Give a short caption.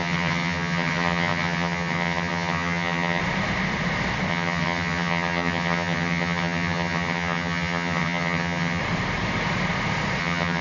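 Airbus H145 twin-turbine rescue helicopter running on the ground: a steady turbine whine over the even rush of the turning rotor.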